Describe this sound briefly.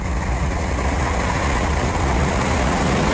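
Atlas V 401 rocket's RD-180 engine igniting and lifting off, heard from a camera on the launch pad.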